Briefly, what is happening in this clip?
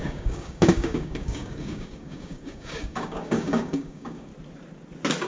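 Cordless drill with a step bit boring a hole through a sheet-metal round duct pipe for a damper.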